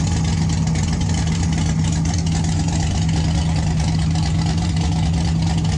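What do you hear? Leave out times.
Drag race car engine idling with a steady low drone.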